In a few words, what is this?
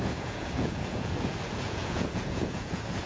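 freight train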